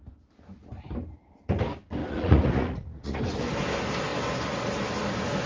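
A few knocks and handling noises, then about three seconds in a bathtub tap is turned on and water runs in a steady gush into the tub to start a dog's bath.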